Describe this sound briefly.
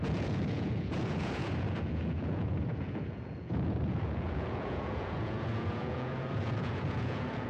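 Explosions and blasts from a wartime battle-film soundtrack.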